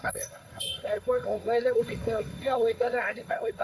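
A man talking continuously in a local language.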